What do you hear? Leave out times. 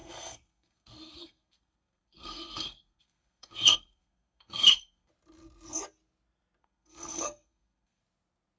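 Flat hand file rasping across the edge of a small metal part clamped in a bench vise.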